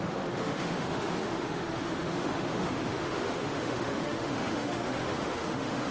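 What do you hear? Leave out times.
Rough inlet water: waves and surf washing steadily, with wind buffeting the microphone and a low hum of boat engines underneath.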